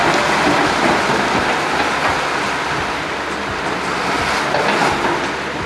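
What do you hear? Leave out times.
Dump truck running with its bed raised, tipping out a load of earth and rubble.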